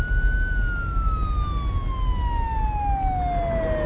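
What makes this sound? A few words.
police siren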